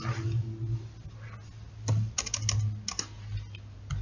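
Computer keyboard being typed on, a few keystrokes near the start and then two quick runs of keystrokes in the middle, as figures are entered into spreadsheet cells.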